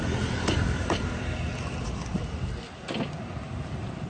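Heavy cleaver-like fish knife knocking against a wooden cutting board: two sharp knocks about a second in, and a softer one around three seconds, over a low background rumble.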